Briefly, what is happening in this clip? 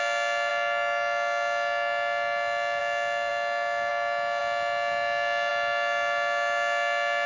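Federal Signal 2T22 dual-tone mechanical outdoor warning siren sounding its steady alert signal, a loud, unwavering two-tone chord held at full speed.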